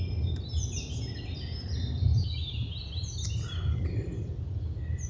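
Several songbirds singing a busy chorus of short chirps and slurred notes, over a steady low rumble.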